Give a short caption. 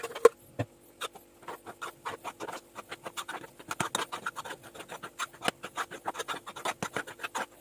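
A spoon scraping and tapping against a metal saucepan while folding a soft carrot and whipped egg-white mixture.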